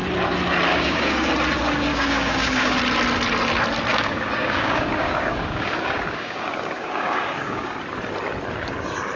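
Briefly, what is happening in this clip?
Hawker Hurricane's Rolls-Royce Merlin V12 engine and propeller running loud as the fighter makes two passes, the engine note falling in pitch each time it goes by.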